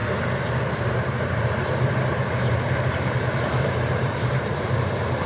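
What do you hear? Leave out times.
Steady low drone of a Viking river cruise ship's engines as the ship passes close by, even throughout.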